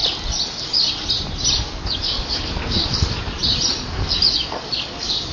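Small birds chirping: a busy run of short, high chirps, several a second, over a low rumble.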